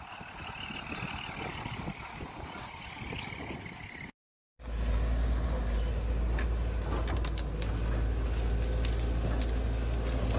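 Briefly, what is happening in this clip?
A heavy machine's diesel engine runs steadily while wood cracks and splinters.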